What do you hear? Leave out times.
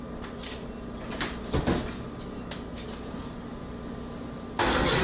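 A ceramic baking dish being put into an oven: a few light knocks and clicks.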